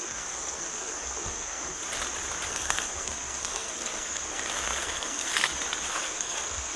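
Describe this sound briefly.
Rustling and crackling of someone moving through dry leaf litter and brush, over a steady high-pitched drone.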